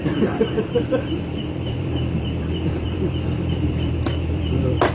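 Night crickets chirping in a steady rhythm of about four short chirps a second over a low steady hum, with faint voices in the first second. A single sharp knock about five seconds in is the loudest sound.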